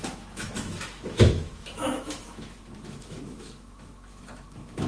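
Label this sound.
light fixture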